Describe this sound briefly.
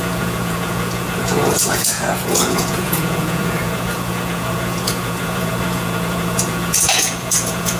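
A steady electric hum from a running kitchen appliance motor, with scattered light clinks and taps of small spice jars and the pot being handled.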